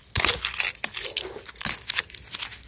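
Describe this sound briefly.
Wild bamboo shoots being snapped off by hand among dry bamboo stems and leaves: irregular crackling and tearing, broken by several sharp snaps.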